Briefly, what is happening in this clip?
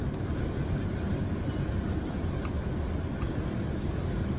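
Heavy rain falling steadily as a dense, even hiss, with a few light clicks of a wooden spoon and fork stirring instant noodles in a bowl.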